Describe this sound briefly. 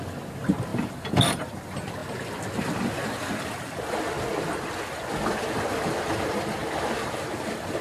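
Sailboat sheet winch being worked, its pawls clicking.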